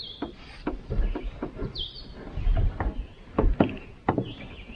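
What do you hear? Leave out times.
A bird giving a few short downward chirps, faint, over a scatter of light clicks and knocks.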